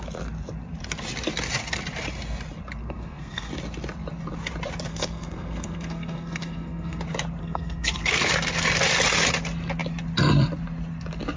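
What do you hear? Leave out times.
Close-up chewing of a crispy fried chicken sandwich: crunching and wet mouth clicks.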